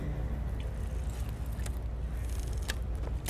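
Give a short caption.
Fishing tackle being handled on a boat: a few sharp clicks from rods and reels as two anglers cast and retrieve, over a steady low rumble.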